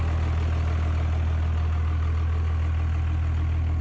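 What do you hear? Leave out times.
Cummins 12-valve diesel engine in a Dodge Ram idling steadily, with a deep, even hum.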